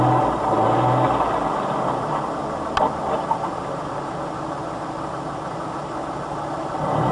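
Vehicle engine idling with a steady low hum that swells near the end, and a single sharp click about three seconds in.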